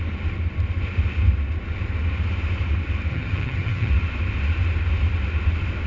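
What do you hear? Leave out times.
Motorcycle riding on a gravel dirt road: heavy wind rumble on the bike-mounted camera's microphone over the running engine and the tyres on gravel, growing gradually louder as the bike picks up speed.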